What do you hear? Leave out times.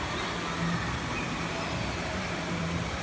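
Steady rush of flowing water in a water-park channel, with a faint low hum underneath.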